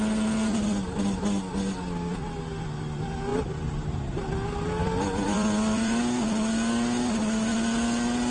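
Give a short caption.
Williams FW16 Formula 1 car's Renault V10 engine at racing speed, heard from the onboard camera.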